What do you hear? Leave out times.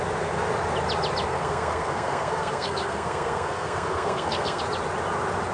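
Steady outdoor background hum.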